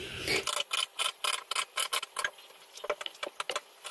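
Scissors cutting through cloth: a faint run of short snipping clicks, about four or five a second, with a brief pause a little past halfway before the snips resume.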